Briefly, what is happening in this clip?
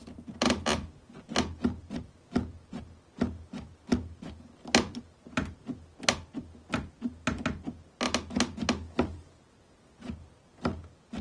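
Atomic Backland Carbon touring boot's cuff being rocked by hand, its loose cuff pivot and walk-lockout pin clicking and knocking in quick irregular runs. The clicks are the free play of a worn "Frictionless Pivot" bushing.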